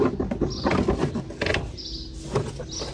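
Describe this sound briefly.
Ratchet wrench at work: irregular clicks and knocks of tool handling.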